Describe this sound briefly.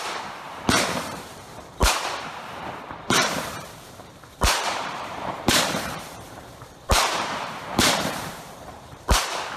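A Cutting Edge 'Infamy' 200-gram 16-shot glitter cake firing.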